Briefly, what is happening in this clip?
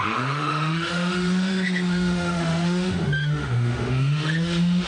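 Rally cars drifting one after another around barrels.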